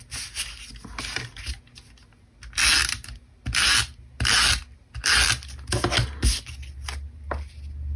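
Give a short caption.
Adhesive tape runner (a snail-type runner) pulled across card stock in short strokes, each a brief scratchy, ratcheting zip.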